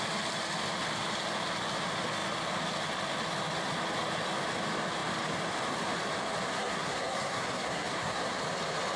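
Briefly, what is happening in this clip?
New Holland TF46 combine harvester running under load while harvesting corn with a Capello R8 corn header. The engine and threshing machinery make a loud, steady, unbroken noise.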